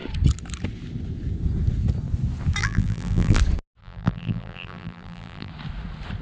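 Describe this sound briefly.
Two sharp thuds of a football being kicked.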